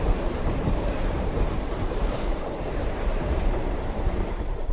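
Loud, steady rushing rail noise as a Vande Bharat express train and a conventional Indian Railways coach run past each other on adjacent tracks at close range, with a few sharp clicks of wheels over rail joints.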